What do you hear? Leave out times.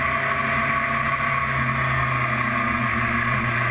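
BMW S1000RR's inline-four engine at low, slowly falling revs as the bike slows.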